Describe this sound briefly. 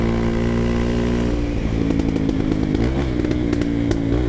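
Honda XR250 Tornado's 250 cc single-cylinder four-stroke engine running under way through a Belparts Classic aftermarket exhaust, its note falling and rising several times as the throttle and gears change.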